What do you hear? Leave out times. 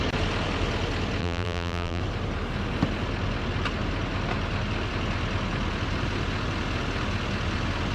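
A diesel semi truck engine idling steadily, used as the booster for jump-starting a pickup with a dead battery.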